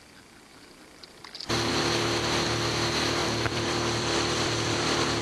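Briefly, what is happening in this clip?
A small 30 hp motorboat's engine running steadily under way, with rushing wind and water.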